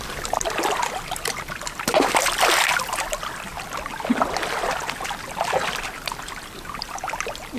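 Shallow lake water sloshing and splashing as a person wades, with a louder splash about two seconds in.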